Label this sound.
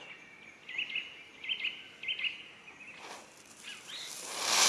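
fountain firework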